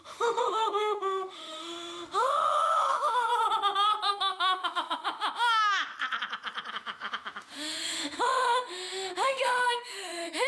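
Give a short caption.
A girl squealing and laughing with excitement over a surprise gift.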